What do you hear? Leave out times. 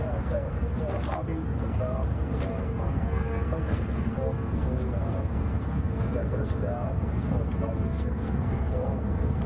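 An engine running steadily and loudly, without revving, with people's voices over it.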